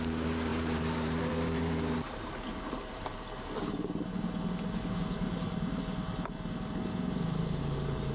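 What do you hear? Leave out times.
Boat motor running steadily at cruising speed.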